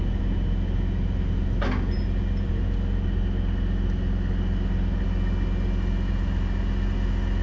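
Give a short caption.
Heavy wrecker truck's diesel engine running steadily at a constant speed.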